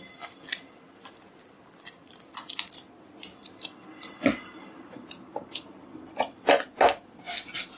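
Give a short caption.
Oiled roti dough being worked by hand: small wet, sticky clicks and squelches as the dough is rolled up and tucked into a ball.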